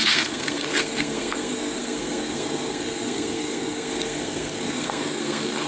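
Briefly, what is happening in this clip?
A pen and a clear plastic stencil being handled over coated bag fabric while a curved corner is traced.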